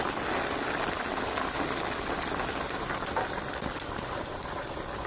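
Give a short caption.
Pork pieces boiling in salted water in a cast-iron cauldron over a wood fire, a steady bubbling hiss: the early stage of rendering the fat into cracklings. Scattered sharp pops and crackles come from the burning sticks beneath.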